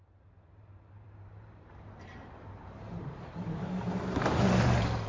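A road vehicle passing close by: its engine hum and tyre noise swell over several seconds, peak about four and a half seconds in, then fall away to steady traffic noise.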